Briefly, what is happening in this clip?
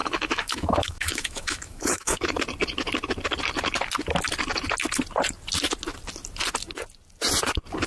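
Close-miked crunching and chewing of crispy fried food, a breaded fried chicken burger and french fries, as a dense run of irregular crackles.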